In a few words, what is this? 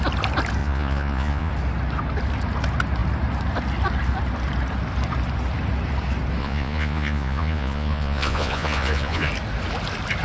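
ducks and swans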